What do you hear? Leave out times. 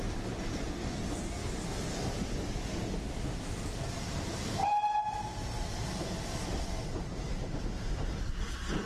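Steam train working away with a steady rumble.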